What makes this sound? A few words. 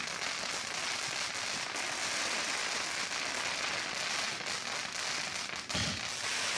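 firework fountain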